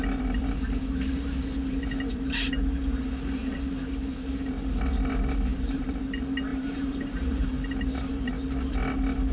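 Charter fishing boat's engine running steadily at low speed, a constant drone over a low rumble. A brief hiss cuts in about two and a half seconds in.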